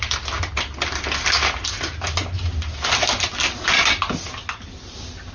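A plastic candy bag of Airheads Bites being handled: a quick run of crackles, rustles and clicks that dies down about four and a half seconds in.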